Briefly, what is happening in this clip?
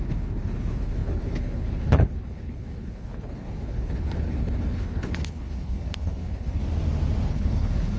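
A coach's engine idling with a steady low hum inside the cabin, with a few sharp knocks and clicks from handling inside the bus.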